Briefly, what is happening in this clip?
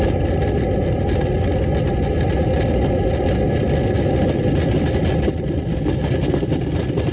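Airliner cabin noise beside the wing on landing: steady jet-engine rumble with several fan whine tones.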